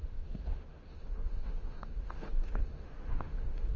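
Footsteps on stony, gravelly ground: irregular crunches and knocks, with a low wind rumble on the microphone.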